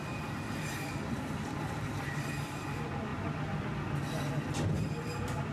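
Steel trolleys of an overhead meat rail rolling and squealing as hanging carcasses are pushed along, over a steady machinery hum. There is one loud metal clank about five seconds in.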